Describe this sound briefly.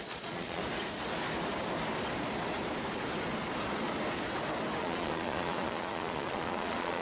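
Freight cars (tank car and covered hoppers) of a manifest freight train rolling past at close range: a steady rumble and clatter of wheels on rail.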